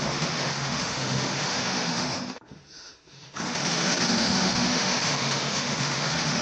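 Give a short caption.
Model Class 55 Deltic locomotive running along the track: its small electric motor whirs steadily, with the noise of wheels rolling on the rails.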